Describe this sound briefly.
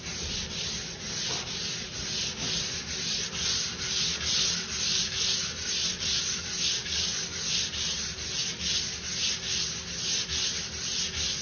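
Sandpaper on a hand block being rubbed back and forth along a metal pinball lockbar while wet-sanding it to regrain the finish: a steady run of short scratchy strokes.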